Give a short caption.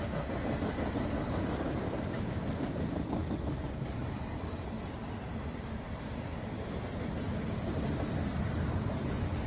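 Freight cars of a manifest train (tank cars, covered hoppers and lumber flatcars) rolling past: a steady rumble and clatter of steel wheels on the rails that swells and eases slightly as cars go by.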